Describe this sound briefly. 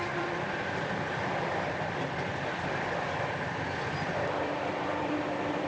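Passenger train running at speed, heard from its open doorway: a steady rumble of wheels on the rails with rushing air.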